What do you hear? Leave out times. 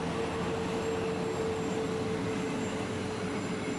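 An EP09 electric locomotive and its passenger coaches rolling past while departing.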